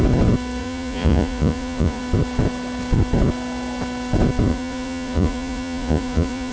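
Steady electrical mains hum in the recording, with short irregular clicks and knocks about once or twice a second.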